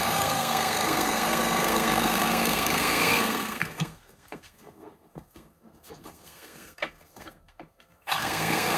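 Corded electric fillet knife's motor buzzing as its blades saw along a walleye's backbone to take off a fillet. It stops about three and a half seconds in, leaving a few light clicks and handling noises, and starts again about seven and a half seconds in.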